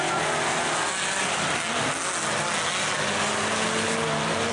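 Engines of several banger-racing cars running and revving together on the track, over a dense wash of track noise, with one engine's pitch rising near the end.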